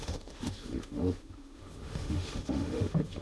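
Rustling and crinkling of newspaper bedding, with scattered knocks, as a reticulated python is pulled off her clutch of eggs. A few short, low-pitched sounds come about a second in and again near three seconds.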